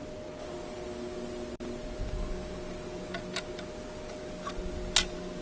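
Handling noise from a bare transceiver circuit board and its aluminium case: a few sharp clicks and soft knocks, the loudest a little past four and a half seconds in, over a steady low hum.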